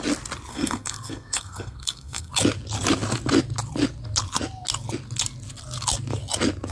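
Crisp, uneven crunches and crackles, several a second: a foil packet of potato chips being handled and the chips crunched.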